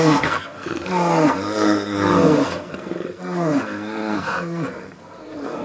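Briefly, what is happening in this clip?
Brown bears growling and roaring as they fight.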